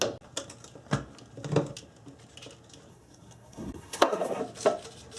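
Metal clinks and knocks as a metal valve cover is worked loose and lifted off a Toyota 1GR-FE V6 cylinder head: a quick run of sharp taps at the start, a couple of single knocks, then a clatter about three and a half seconds in.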